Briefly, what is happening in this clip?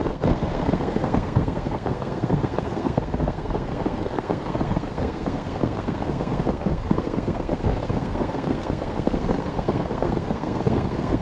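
Steady rain, the drops pattering close on an umbrella held overhead.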